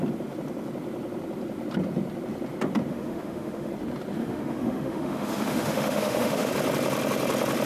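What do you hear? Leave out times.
BMW M62B44TU 4.4-litre V8 idling warm, heard close over the engine bay. It has a steady tapping that the owner puts down to the VANOS units on both banks, plus a ticking from the left bank that he takes for a lifter.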